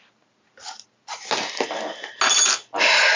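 Small cardboard shipping box being opened by hand: scattered scrapes and clicks of the flaps, then a short loud rasp about two and a half seconds in, followed by a ringing tone that slowly fades.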